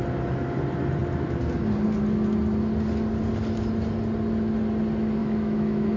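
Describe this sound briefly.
Scania K230UB city bus heard from inside the passenger cabin, driving along with its engine and ZF automatic gearbox giving a steady whine over road noise.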